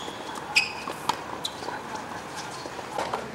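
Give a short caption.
Tennis rally on a hard court.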